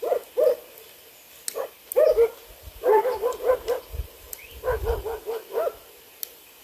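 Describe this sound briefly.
An animal calling.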